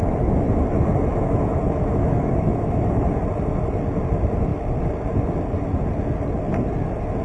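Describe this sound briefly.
Steady wind rush and tyre rumble from a BMX bike rolling along a paved street, picked up by a handlebar-mounted camera.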